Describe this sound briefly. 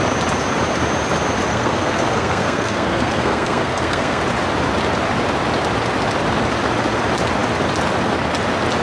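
Steady heavy rain: an even, unbroken hiss with scattered sharp drop ticks.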